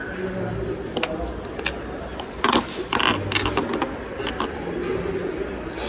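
Sharp plastic clicks and taps on a desk as a highlighter is uncapped and highlighters are set down, the two loudest close together about two and a half seconds in, followed by a few lighter ticks.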